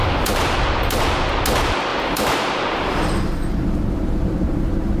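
Four pistol shots from a Glock firing .357 SIG through a ported Lone Wolf conversion barrel, about two-thirds of a second apart, each ringing out in the echo of an indoor range.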